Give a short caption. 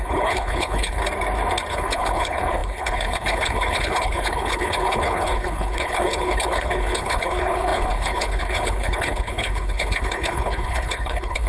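Class 3 off-road race truck driving fast on a dirt track, heard from inside the cab: the engine runs under load while the body rattles and knocks over the rough ground.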